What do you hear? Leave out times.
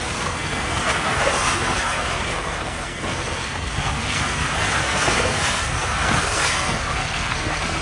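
Wind buffeting the microphone on a moving open safari jeep, with the vehicle's low rumble beneath.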